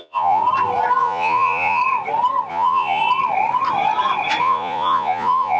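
A siren wailing up and down in pitch, about two rises and falls a second, starting just after a brief dropout and stopping shortly before the end.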